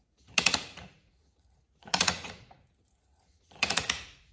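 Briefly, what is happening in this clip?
Handmade ratchet tap wrench clicking as its handle is swung back and forth to drive a tap.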